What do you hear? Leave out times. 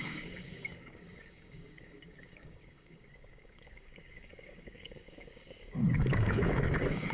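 Scuba diver's exhalations through a regulator heard underwater.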